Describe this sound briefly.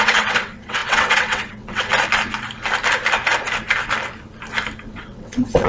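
Dry roasted edamame rattling inside a clear plastic snack punnet as it is shaken.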